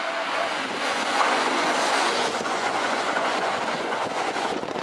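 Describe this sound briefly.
Keihan 3000 series electric train passing through a station at speed.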